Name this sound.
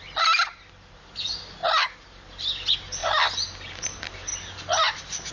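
parrot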